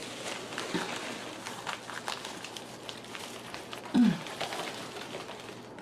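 Paper and plastic packing crinkling and rustling in irregular small crackles as plant cuttings are handled and lifted out of a cardboard box. A brief falling voice-like tone, the loudest sound, comes about four seconds in.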